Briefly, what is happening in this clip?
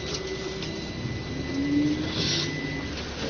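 Inside a PTZ-5283 trolleybus while it runs.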